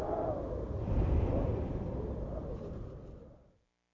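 Deep, low rumble with a wavering hum above it, swelling about a second in and then fading away to silence just before the end.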